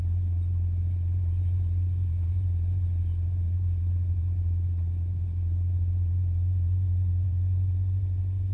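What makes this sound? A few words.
car engine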